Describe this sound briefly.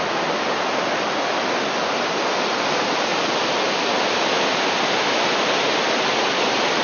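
Fast-flowing river in spate, rushing water making a steady, even noise.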